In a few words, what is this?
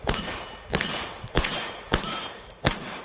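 pistol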